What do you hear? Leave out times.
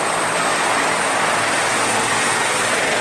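Bell 212 helicopter running on the ground, its twin turbines and two-bladed rotor making a loud, steady noise with a thin high whine over it.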